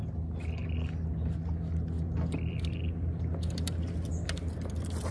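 Baitcasting reel being cranked on a lure retrieve: short whirs and small clicks over a steady low hum.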